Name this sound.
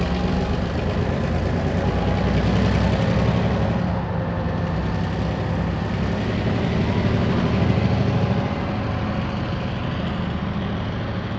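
diesel locomotive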